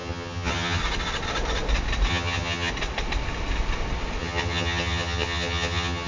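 Small motor scooter engine running, with a fast, even chatter that starts about half a second in and weakens briefly past the middle.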